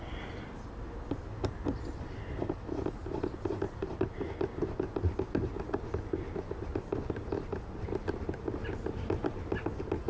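Phillips screwdriver turning a windshield mounting screw. The screw is snugged down with a dense, irregular run of small clicks and scrapes that starts about a second in.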